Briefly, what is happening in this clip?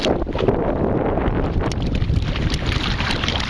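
Gusty wind buffeting the microphone, with choppy water lapping around a kayak.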